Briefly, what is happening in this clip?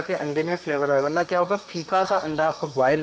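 A man talking continuously over the steady sizzle of battered eggplant pakoras deep-frying in a kadai of hot oil.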